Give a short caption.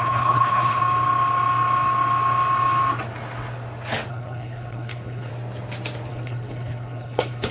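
Cricut Maker cutting machine at work, its motors whining as the carriage and mat move.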